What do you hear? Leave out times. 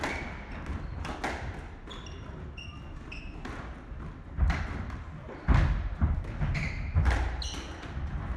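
Squash rally: the ball hitting rackets and the court walls in a quick irregular series, with players' shoes squeaking and thudding on the wooden court floor.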